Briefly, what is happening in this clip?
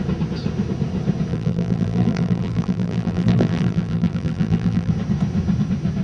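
Steam locomotive hauling a long freight train, working under load with a steady exhaust beat that grows louder as it approaches.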